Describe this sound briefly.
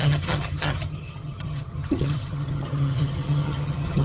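Hands squeezing and kneading salted, shredded wild garlic (ramsons) shoots in a stainless steel sink.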